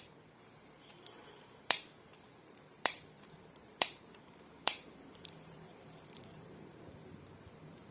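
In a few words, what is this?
earbud case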